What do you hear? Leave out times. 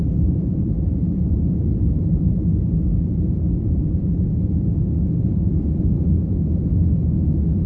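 Airbus A321 cabin noise during the takeoff roll: a steady, loud, deep rumble of the jet engines at takeoff thrust and the wheels on the runway, heard through the cabin wall.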